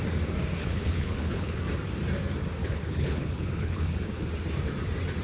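Loaded freight train of boxcars rolling past at steady speed: a continuous low rumble of wheels on rail. A brief high squeal from the wheels comes about halfway through.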